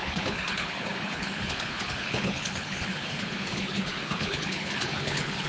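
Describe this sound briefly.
Miniature ride-on steam railway train under way, heard from the riding cars: steady rolling noise of small wheels on the rails, with frequent irregular clicks as they cross rail joints.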